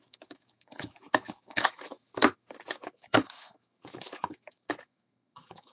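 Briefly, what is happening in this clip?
Handling of trading-card packaging: a cardboard hobby box with plastic wrap being opened and its small boxed packs pulled out and set on a table, giving scattered clicks, taps and rustles.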